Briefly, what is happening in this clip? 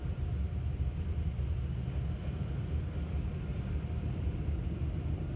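Automatic car wash machinery heard from inside the car's cabin.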